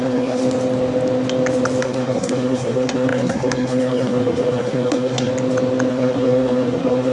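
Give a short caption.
Steady machine hum made of several fixed tones, with a few faint clicks and ticks over it.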